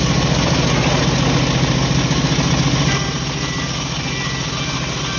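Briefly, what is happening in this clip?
Homemade bandsaw mill running steadily while ripping a teak board lengthwise.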